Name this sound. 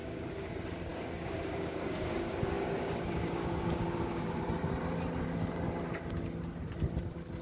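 motorboat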